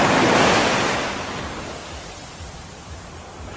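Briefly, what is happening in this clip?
Ocean surf.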